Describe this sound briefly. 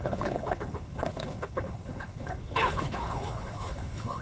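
Water mimosa stems snapped by hand, a series of short sharp snaps.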